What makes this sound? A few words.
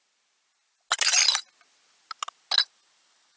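soda cans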